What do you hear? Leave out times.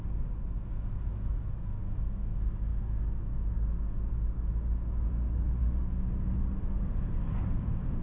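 Inside the cabin of a BMW E46 320d while driving: its four-cylinder turbodiesel running at a steady cruise together with tyre and road noise, a steady low rumble.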